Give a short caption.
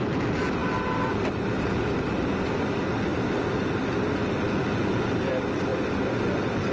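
Steady road and engine noise inside a moving car's cabin.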